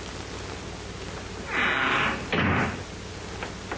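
A door slams shut about two and a half seconds in, a single sharp bang, just after a brief rushing noise.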